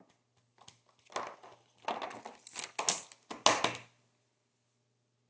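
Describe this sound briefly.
Silicone and plastic fidget toys (pop-its and a chain fidget) being handled and set down on a paper pad on a table.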